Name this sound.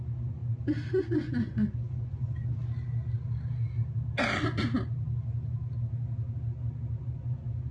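cough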